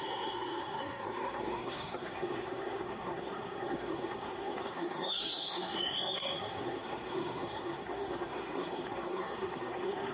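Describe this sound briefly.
Forest ambience: a steady high-pitched insect drone.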